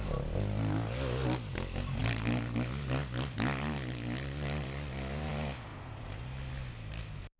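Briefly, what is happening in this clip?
Enduro motorcycle engines revving hard as riders pass, one after another, the engine pitch climbing and dropping with throttle and gear changes.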